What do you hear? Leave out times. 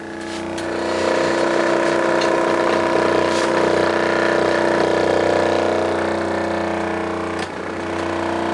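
An experimental diaphragm engine with magnets on its diaphragm runs under electrical load, driving a generator coil.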